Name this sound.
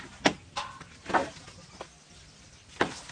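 knocks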